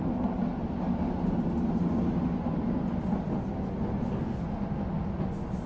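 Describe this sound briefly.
Tram heard from inside the car, pulling away from a stop and running on.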